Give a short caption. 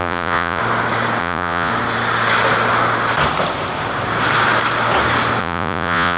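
Ice hockey play near the net: skates scraping on the ice.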